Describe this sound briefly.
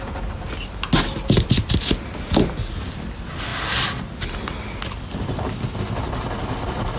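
Prismacolor coloured pencil scratching lightly over Canson Mi-Teintes paper in small, steady shading strokes.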